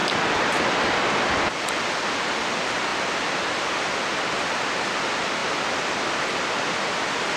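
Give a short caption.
Steady rushing of running water, an even noise across most pitches.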